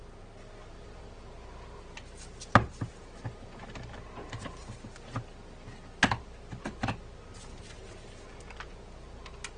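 Scattered clicks and knocks of a Shimano TLD25 lever-drag fishing reel's parts being handled and fitted back together, with two sharper knocks about two and a half and six seconds in.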